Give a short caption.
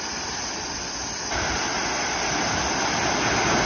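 Sea waves washing in over rocks and pebbles, a steady rushing noise that swells and eases in steps, over a steady high-pitched drone.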